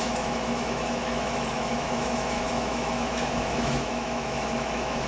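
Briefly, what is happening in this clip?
Steady motor hum of a running room appliance with a few faint clicks and knocks.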